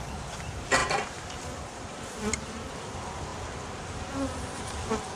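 Honeybees buzzing steadily around an opened nuc box, with a few short knocks as the wooden frames are handled.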